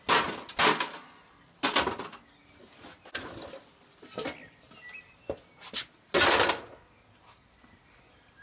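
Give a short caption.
Thin sheet-metal casing of an old water boiler being prised and scraped off with a blade: irregular bursts of metallic clanking, scraping and rattling, with short pauses between them.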